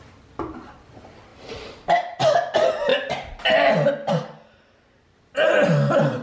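A man coughing and gagging over a kitchen sink in three bouts, the longest in the middle, after a mouthful of a drink mixed from sriracha, beer, shampoo, dish soap and Coke.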